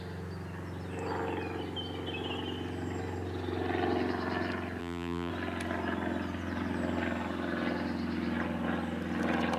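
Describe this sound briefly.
Small propeller plane passing overhead.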